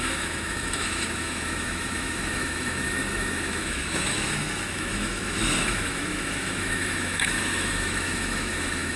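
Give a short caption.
Ski-Doo Renegade 1200 snowmobile's three-cylinder four-stroke engine running steadily at low speed, heard from the rider's seat.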